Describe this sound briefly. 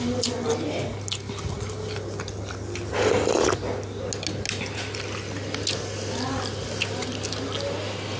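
A person chewing a mouthful of rice noodles and beef close to the microphone, with many short wet mouth clicks over a steady low hum.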